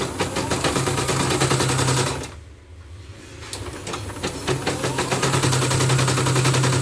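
Computerized embroidery machine, covers off, stitching: a fast, even rattle of needle strokes over a steady motor hum. It pauses for about a second near the middle, then starts stitching again.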